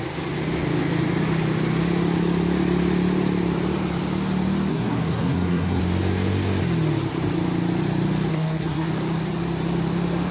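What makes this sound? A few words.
engine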